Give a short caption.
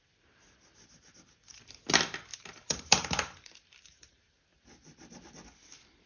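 Pen on a paper worksheet.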